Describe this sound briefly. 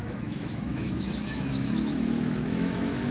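A motor vehicle engine running close by.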